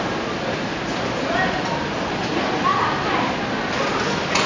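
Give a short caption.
Busy railway platform ambience: a steady din with scattered voices.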